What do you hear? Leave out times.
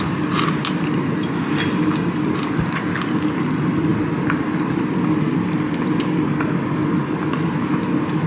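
Two cats eating dry kibble from their bowls: irregular crunching and chewing clicks, over a steady low hum.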